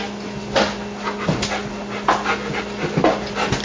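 An excited pet dog fussing close by, with short breathy panting sounds every second or so.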